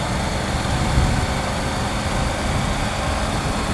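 Triumph Tiger 900 GT Pro's three-cylinder engine running steadily under way, with wind rushing over the helmet-mounted microphone.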